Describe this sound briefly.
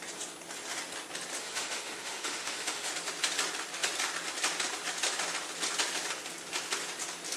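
Crumpled aluminium foil crinkling as it is handled and lifted off a foil pan.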